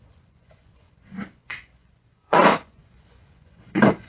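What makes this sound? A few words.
workbench handling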